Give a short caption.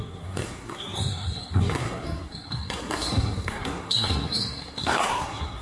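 Squash doubles rally: the ball struck by rackets and smacking off the court walls again and again at an uneven pace, with players' shoes squeaking and thudding on the wooden court floor.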